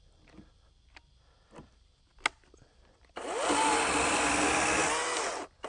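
A few faint clicks, then a battery-powered EGO 56V brushless chainsaw starts about three seconds in and cuts into a log, its motor pitch wavering under load. It cuts out briefly near the end and starts again.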